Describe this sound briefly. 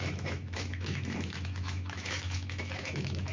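Scissors snipping through a crinkly foil-lined plastic packet, the wrapper crackling and rustling as it is cut and handled, over a steady low hum.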